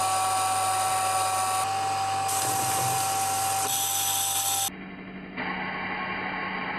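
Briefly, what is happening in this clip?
FS-1501 photoelectric punched-tape reader running.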